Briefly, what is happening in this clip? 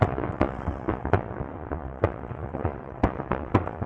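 Dense barrage of aerial firework shells bursting in quick succession.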